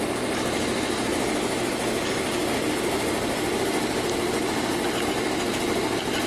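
A lapidary slab saw running, a steady, unbroken motor drone, with a few faint ticks near the end.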